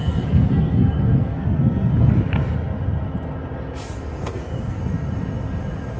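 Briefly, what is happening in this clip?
Norfolk Southern diesel-electric locomotive pulling a covered hopper at low speed.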